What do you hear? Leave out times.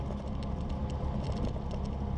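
Cessna 172's piston engine and propeller running steadily as the plane rolls along the runway.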